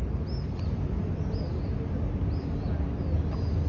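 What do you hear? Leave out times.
Many short, high bird chirps repeating over a steady low rumble of background harbour and city noise.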